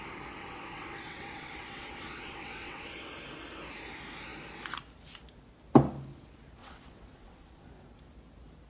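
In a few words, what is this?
butane torch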